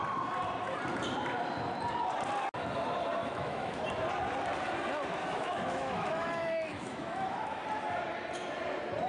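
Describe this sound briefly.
Gymnasium crowd noise during a basketball game: spectators' voices calling out over each other, with a basketball bouncing on the hardwood court.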